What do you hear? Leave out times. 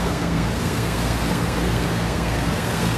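Steady wash of small waves breaking on a sandy beach, with wind on the microphone.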